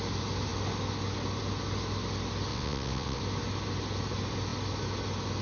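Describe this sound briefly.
Diesel engine of a 2004 Morbark 1300A tub grinder running steadily at a constant speed, with a strong low hum under the engine noise.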